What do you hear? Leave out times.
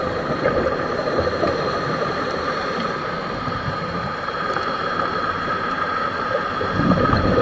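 Underwater sound of scuba breathing through a regulator.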